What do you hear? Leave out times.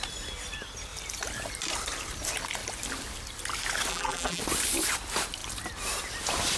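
A small skimmer bream splashing at the water's surface as it is drawn in on a pole and scooped into a landing net, with rattles and clicks of the tackle and net.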